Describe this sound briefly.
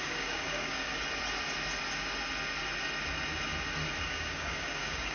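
Mori Seiki NL3000 CNC turning centre doing C-axis milling: the live-tool spindle and axis drives run with a steady multi-tone whine while the cutter mills the part held in the chuck.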